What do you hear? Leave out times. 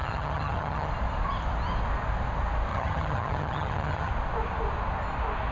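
Steady outdoor background noise with a heavy low rumble, with a few faint, short high chirps scattered through it.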